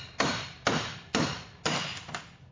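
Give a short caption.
Hammer blows knocking the wheel studs out of a Dana 30 front hub, metal on metal.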